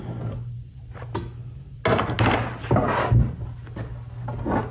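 A walnut board being turned over on a wooden workbench: a sharp knock of wood on wood about two seconds in, then scraping and thudding as it is handled, and another knock near the end.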